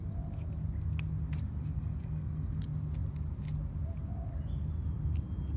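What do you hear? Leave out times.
Small bell on a cat's collar jingling in short, scattered clusters as the cat shifts and swats, over a steady low hum.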